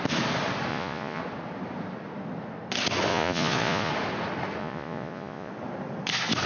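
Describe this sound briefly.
Professional 1.3G display fireworks: aerial shells bursting one after another, each sharp bang trailing off in a long rolling echo. There are about fifteen booms, often in close pairs.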